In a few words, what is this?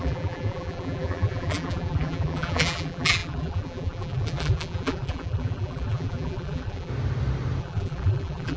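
hum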